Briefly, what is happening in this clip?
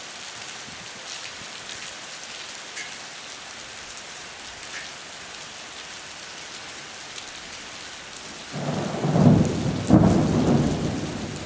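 Heavy rain falling steadily on the street and pavement during a thunderstorm.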